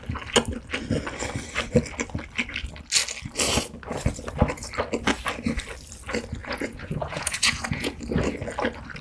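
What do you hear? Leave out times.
Close-up eating sounds of Korean cold noodles (naengmyeon) in broth: wet slurping and chewing with many short clicks.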